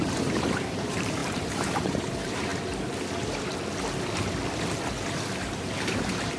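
Wind blowing across the microphone with river water lapping at the bank: a steady, even rush.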